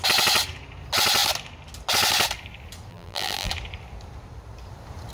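Salient Arms GRY airsoft electric M4 (AEG) firing five short full-auto bursts over about four seconds, the gearbox cycling at a slow rate of fire on an 11.1 V LiPo that the owner finds too slow.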